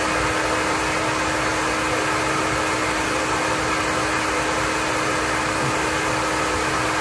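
Hand-held, hair-dryer-style terahertz hot-air blower running steadily: an even rush of blown air with a constant hum under it.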